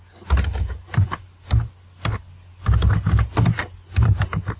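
Typing on a computer keyboard: a run of key clicks, a few scattered strokes at first, then quicker bursts of keystrokes from about three seconds in.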